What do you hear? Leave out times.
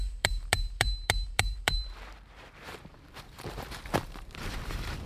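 Metal tent peg being hammered into the ground.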